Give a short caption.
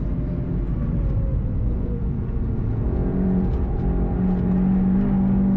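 Volkswagen Golf GTI TCR's turbocharged 2.0-litre four-cylinder engine heard from inside the cabin while driven hard. The engine note falls as the car slows.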